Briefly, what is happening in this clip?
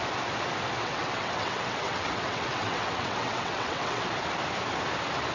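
Steady rain falling, an even hiss.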